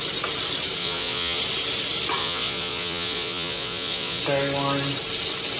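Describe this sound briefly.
Chicken pieces frying in hot oil in a sauté pan, a steady sizzle.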